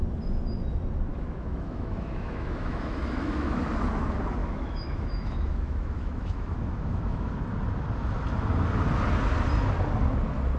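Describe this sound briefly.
City street traffic.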